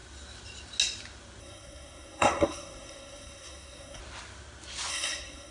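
Two sharp clinks about a second and a half apart, the second louder and ringing briefly, as a glass olive-oil bottle and kitchen utensils are set down beside the stove. A faint low hum runs underneath.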